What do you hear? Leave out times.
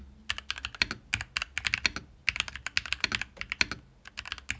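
Typing on a stock Nuphy Halo65 65% mechanical keyboard with Gateron G Pro 2.0 Brown tactile switches and double-shot PBT keycaps.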